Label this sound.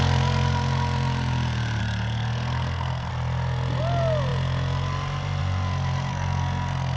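ATV engine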